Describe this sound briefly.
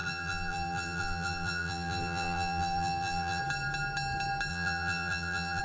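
A pair of GMD FP-9 diesel locomotives moving past close by at low throttle. Their EMD 567 V16 engines give a steady low drone with a steady high whine on top.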